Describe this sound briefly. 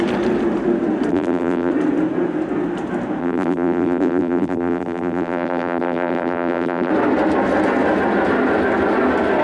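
Lionel O-gauge Southern Pacific GS-2 steam locomotive running on track with a steady running noise.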